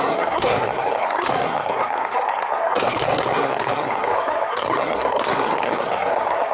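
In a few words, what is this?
handgun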